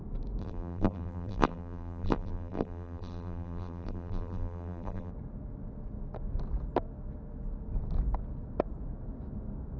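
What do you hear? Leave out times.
Low engine and tyre rumble of a passenger car, heard inside the cabin, building as the car pulls away from a standstill and drives on. Sharp clicks and knocks come at irregular intervals.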